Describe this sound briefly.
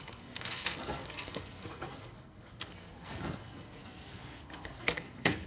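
Plastic model-kit sprues and parts being handled: light clicks and clatters as the parts knock together and are set down on a cutting mat.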